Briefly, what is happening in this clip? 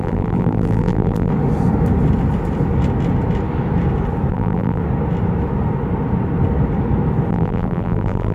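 Kia car driving at a steady pace, heard from inside the cabin: a continuous engine hum mixed with tyre and road rumble, holding steady with no sharp changes.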